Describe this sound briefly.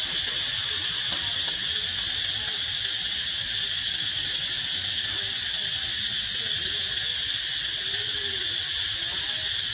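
Steady chorus of insects droning at a high pitch without a break.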